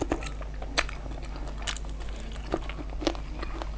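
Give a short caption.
Close-miked chewing and biting of chicken feet: many short, sharp wet clicks and crunches of mouth and food, irregular throughout. A steady low hum runs underneath.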